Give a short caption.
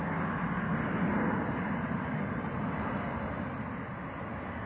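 Jet engine noise from a large military transport jet passing low and climbing away.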